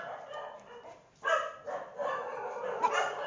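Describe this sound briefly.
Kintamani dogs barking and yapping rapidly and repeatedly.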